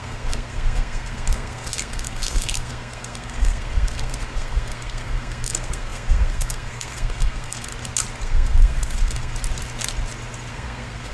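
Plastic trading-card pack wrapper crinkling and cards sliding against each other as a pack of hockey cards is torn open and emptied by hand. Irregular crackles and light bumps sit over a steady low hum.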